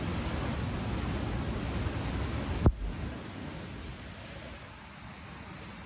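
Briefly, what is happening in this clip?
Flash-flood torrent of muddy water rushing through a rocky wadi: a loud, steady rush of water.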